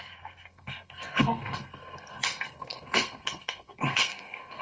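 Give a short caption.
Close-miked eating of roast chicken: chewing and handling the meat.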